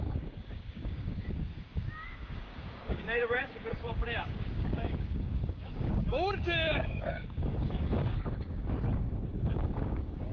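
Wind buffeting the microphone over ocean surf breaking against the rocks, a loud steady rumble throughout.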